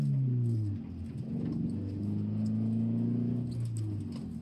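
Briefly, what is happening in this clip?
The 2.0-litre flat-four boxer engine of an 86-platform sports coupe, heard from inside the cabin while driving.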